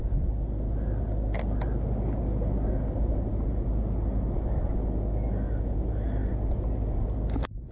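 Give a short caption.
Wind buffeting the camera microphone: a steady low rumble, with a few light clicks.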